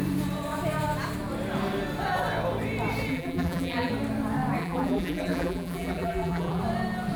Come out from the restaurant, Tourists, In the Square, Sightseeing area of agricultural products, The weather is very hot
Zoom H2n MS +XY
Taitung County, Chihshang Township